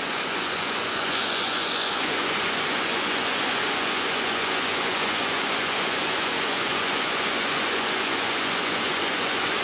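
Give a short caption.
Steady rushing of a mountain stream pouring over a low, stepped rocky cascade into a pool, heard close by.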